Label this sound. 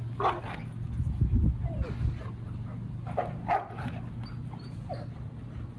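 dog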